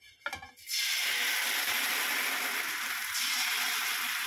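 Thin rice neer dosa batter poured onto a hot oiled tawa, starting to sizzle loudly just under a second in and carrying on steadily as the batter spreads and bubbles. There are a couple of light knocks just before the sizzle starts.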